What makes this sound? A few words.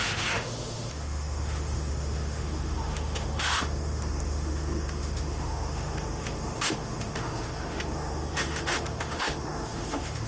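file; crickets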